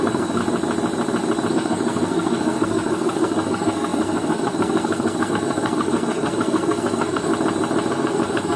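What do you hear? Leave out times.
Beko front-loading washing machine spinning its drum at a steady speed: a constant mechanical hum from the motor and drum, unchanging throughout.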